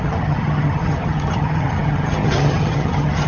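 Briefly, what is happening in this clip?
Cardstock being handled: faint paper rustling and a few light clicks as the card is folded over and pressed down onto red line tape, over a steady low hum.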